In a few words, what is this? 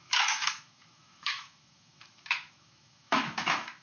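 rifle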